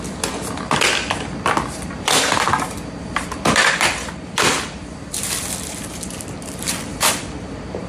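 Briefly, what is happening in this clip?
Spray-paint cans, a roll of painter's tape and a stencil being set down on cardboard over a concrete floor: a series of sharp knocks and clatters.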